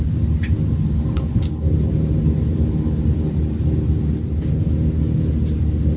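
Small stationary engine in the boat running steadily at idle, with a few faint clicks.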